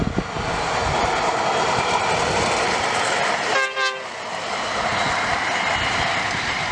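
WMB-10 rail maintenance motor trolley passing close by at speed, its engine and wheels on the rails building to a steady rushing noise. About three and a half seconds in it gives a short horn blast, the Rp1 'attention' warning signal.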